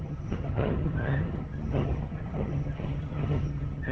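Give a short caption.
Train running on rails: a steady low rumble with scattered light clicks.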